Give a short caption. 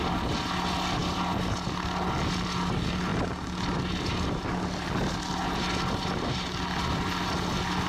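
US Coast Guard MH-65 Dolphin helicopter hovering low over the water, its rotor beating fast and evenly over a steady hum.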